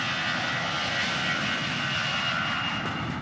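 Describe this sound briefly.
Jet airliner's engines on the takeoff roll.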